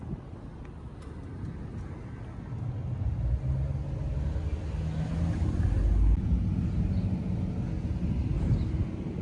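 Road traffic with a car engine humming close by, growing louder from about three seconds in and easing off near the end.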